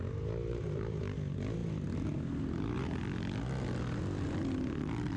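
Enduro motorcycle engine running while being ridden, its revs rising and falling continuously.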